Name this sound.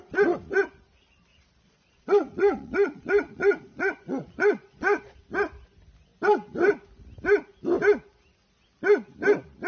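dog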